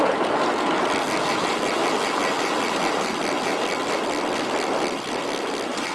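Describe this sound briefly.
Wind rushing over a helmet-mounted action camera and road traffic passing on a busy highway while riding a road bike.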